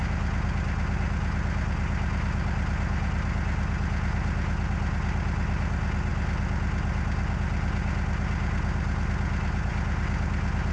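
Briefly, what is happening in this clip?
Chevrolet 6.5-litre V8 turbo diesel idling steadily, still cold after a −3 °F start.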